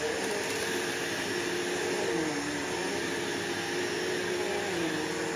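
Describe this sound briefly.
Bissell PowerForce Bagged upright vacuum cleaner running on a rug. A steady motor hum holds one constant tone.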